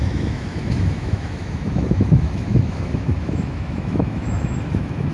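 City street traffic: a steady low rumble of cars passing on the road beside the pavement, with a few soft low knocks around the middle.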